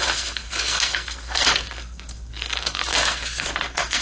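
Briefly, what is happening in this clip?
Paper sheets and plastic parts bags crinkling and rustling as they are handled and a glossy brochure is unfolded, in irregular bursts with a couple of quieter stretches, over a steady low hum.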